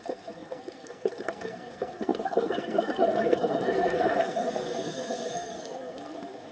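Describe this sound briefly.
Scuba diver's regulator breathing underwater.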